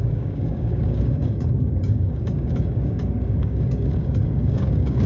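Car driving on an unpaved dirt road, heard from inside the cabin: a steady low engine and road rumble with scattered small knocks and rattles.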